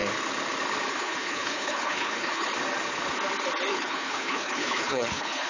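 Honda City's four-cylinder engine idling steadily with the hood open.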